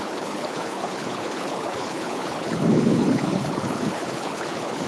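Steady rushing hiss of running water from a stream, with a gust of wind buffeting the microphone about three seconds in.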